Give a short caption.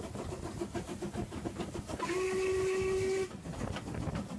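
Ivatt Class 4MT steam locomotive under way: rapid, steady chuffing from its exhaust mixed with wheels clattering over the rail joints.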